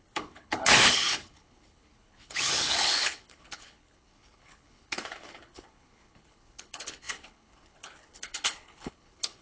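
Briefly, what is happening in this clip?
Cordless DeWalt power tool running in about eight short bursts, each with a rising whine as the motor spins up, undoing the bolts that hold the front brake backing plate and steering arm to the hub. Faint clicks and metal clinks of loose parts come between the bursts.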